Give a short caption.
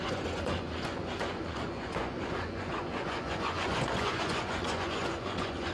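Boston Dynamics SpotMini robot walking through a doorway with its arm holding the door: irregular taps of its feet on the floor over a steady mechanical hum.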